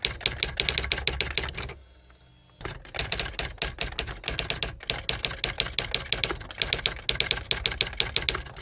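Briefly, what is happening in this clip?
Typewriter keys clacking in quick runs of strikes.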